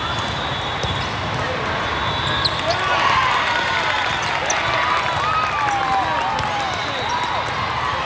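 Din of a large indoor volleyball hall: repeated sharp thuds of volleyballs being hit and bouncing on many courts, over a steady mix of players' and spectators' voices. From about three seconds in, drawn-out sliding squeaks of shoes on the court floor join in.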